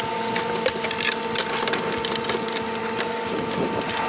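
Irregular clicks, crackles and rustling of electrical wire being handled and fished through a fiberglass boat console, over a steady high-pitched hum.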